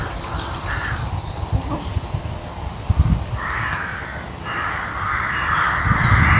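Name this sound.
crow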